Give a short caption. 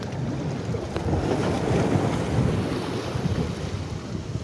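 Sea water washing and splashing against rocks, with wind buffeting the microphone.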